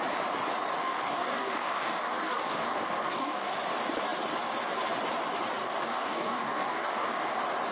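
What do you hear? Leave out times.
Live-steam 4-4-2 Atlantic ride-on train running along its track, heard from on board: a steady rush of wheels rolling on the rails.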